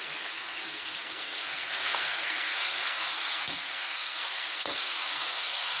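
Grated bottle gourd frying in ghee in a metal kadhai: a steady sizzle, with a steel ladle stirring and knocking sharply against the pan twice in the second half.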